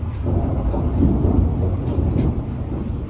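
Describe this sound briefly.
Rolling thunder over falling rain.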